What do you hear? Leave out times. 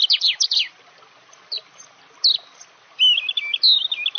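European robin (Erithacus rubecula) calling in quick, high twittering phrases.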